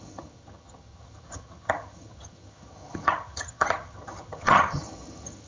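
Small magnet-fitted plastic parts and needle-nose pliers clicking against each other and the wooden bench top: a few light clicks, then two sharp clacks about a second apart near the end.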